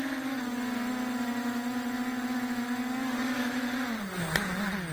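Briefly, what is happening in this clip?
Emax 2204 2300kv brushless motors of a BPQ270 quadcopter spinning HQ6045 props, heard through its onboard camera: a steady buzzing whine whose pitch rises and falls with throttle.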